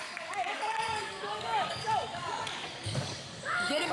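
Indistinct voices of spectators and players talking and calling out, ringing in a gym's hard-walled hall.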